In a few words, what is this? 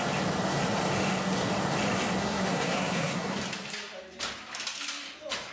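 silk reeling machine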